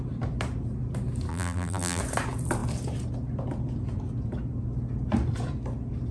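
Maine Coon kittens playing on a wooden floor: scattered light paw taps and scrabbling, a scratchy rustling for about a second and a half near the middle, and one sharper thump late on. A steady low hum runs underneath.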